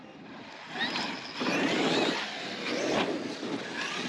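Electric RC monster truck driving over dirt: the motor whine rises and falls with the throttle over the noise of tyres and gravel. It picks up about a second in and stays loud to the end.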